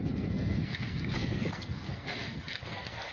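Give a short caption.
Steady wind rumble on the microphone with water moving around the hull of a small outrigger fishing boat at sea.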